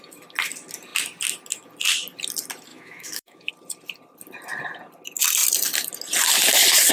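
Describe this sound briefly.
Boiled crawfish being cracked open and eaten close to the microphone: scattered sharp shell snaps and crunches with chewing.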